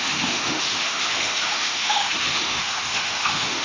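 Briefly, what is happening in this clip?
Heavy rain pouring steadily onto corrugated roof sheets and a brick courtyard, a constant even hiss of falling water with no let-up.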